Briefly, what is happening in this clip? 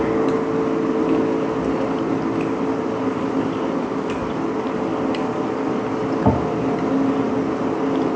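Soft, wet squishing from a dish of meat intestine curry, with faint scattered ticks, over a steady low hum.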